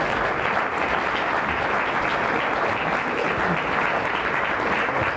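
A congregation applauding steadily.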